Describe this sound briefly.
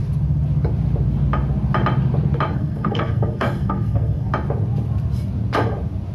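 Wooden spatula clicking and scraping against a non-stick tawa as a paratha is turned over, about ten light taps.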